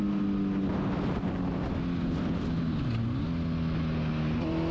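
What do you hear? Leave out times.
Kawasaki Z1000 inline-four motorcycle engine, swapped into a Yamaha Raptor 700 ATV, running at high revs under way. Its pitch holds steady for stretches, drops sharply and recovers several times, and climbs again under acceleration.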